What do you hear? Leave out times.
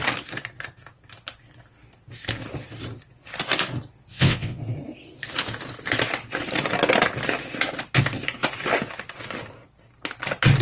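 A sheet of origami paper rustling and crinkling as it is pulled over and creased flat by hand, folding it into sixteen equal pleats. The sound comes in irregular bursts with short pauses between folds.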